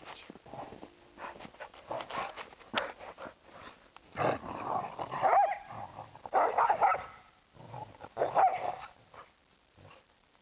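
Two Australian Shepherds play-fighting, with growls and barks in repeated loud bursts through the middle, dying down near the end.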